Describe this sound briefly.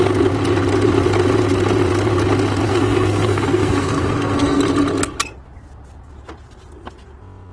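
Pedestal drill press motor running steadily while its bit drills holes in a blue plastic sheet.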